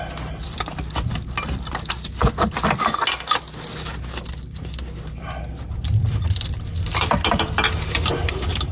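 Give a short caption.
Irregular clicks, scrapes and light metallic clinks of hands and tools working on engine parts close to the microphone.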